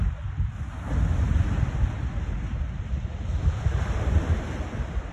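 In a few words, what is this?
waves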